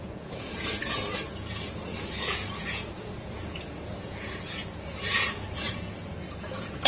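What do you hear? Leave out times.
Steel spoon stirring milk in a metal pot, scraping and clinking against the sides in irregular strokes.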